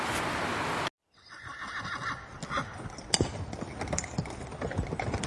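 A steady hiss that cuts off sharply about a second in, then horses neighing over scattered sharp clicks and knocks.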